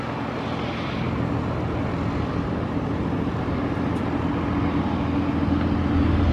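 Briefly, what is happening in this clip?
Steady engine drone with low humming tones, slowly growing louder.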